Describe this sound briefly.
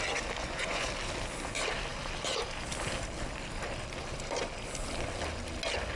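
Metal tongs tossing spaghetti in a frying pan of simmering marinara sauce.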